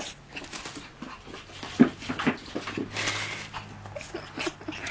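Puppy playing with a rubber toy on a rug: scuffling and shuffling with small clicks and knocks, the sharpest about two seconds in.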